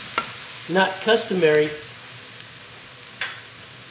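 Minced garlic sizzling in hot peanut oil in a wok as it is stirred, with a couple of sharp clicks of the spatula against the pan.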